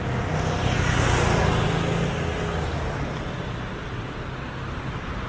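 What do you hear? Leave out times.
Cars passing on a rain-wet road.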